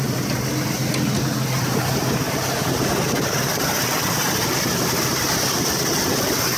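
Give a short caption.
Yamaha 150 hp OX66 two-stroke outboard running steadily, with wind and water noise over it.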